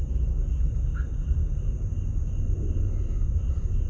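Night insects trilling steadily in continuous high tones, over a constant low rumble that is the loudest sound.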